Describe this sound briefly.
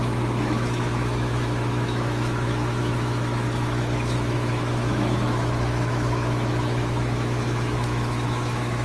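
Aquarium water trickling and running steadily, over a constant low hum.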